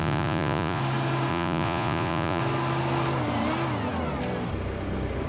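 Caterpillar D3K bulldozer's diesel engine running steadily under load while pushing snow, then the revs fall away about three and a half seconds in.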